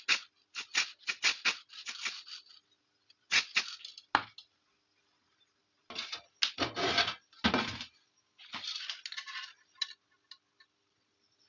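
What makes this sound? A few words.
metal scrubbing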